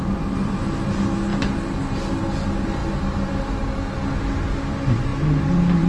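Steady hum inside a Siemens VAL 208 driverless light-rail car standing at the platform, with a few faint clicks. Near the end a low tone slides up in pitch and grows louder.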